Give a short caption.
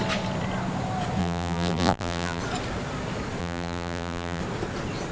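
Kitchen knife chopping octopus on a thick wooden chopping block: a run of irregular knocks as the blade strikes the wood.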